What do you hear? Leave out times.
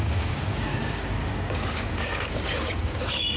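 Sugar syrup with cardamom pods bubbling in a nonstick pan over a low steady rumble.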